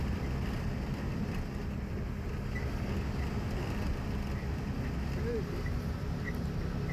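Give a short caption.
Steady low rumble of a vehicle in motion, loud and even throughout.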